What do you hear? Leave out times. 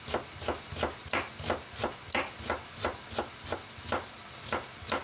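Kitchen knife cutting a carrot on a plastic cutting board: a few separate cuts in the first part.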